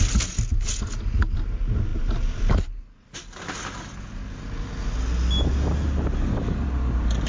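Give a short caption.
Road traffic and a vehicle engine running, with knocks and scraping as rescue gear is handled in a fire engine's side equipment locker and a buckle strap on a rescue bag is undone.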